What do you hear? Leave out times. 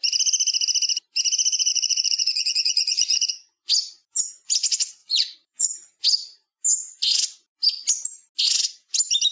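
Cucak cungkok singing.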